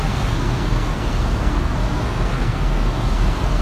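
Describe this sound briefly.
Steady rush of churned seawater and wind between two ships running side by side at speed, over a constant low rumble, with surges of breaking water later on.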